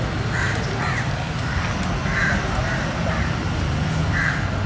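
Birds calling: a string of short calls, irregularly spaced at about one or two a second, over a steady low background rumble.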